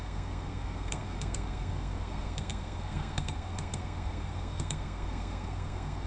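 Computer keyboard keystrokes: about nine sharp clicks, some single and some in quick pairs, over a low steady hum.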